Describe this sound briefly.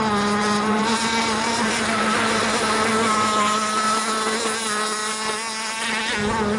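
Radio-controlled model speedboat's motor running at full speed, a loud steady high-pitched whine that holds its pitch.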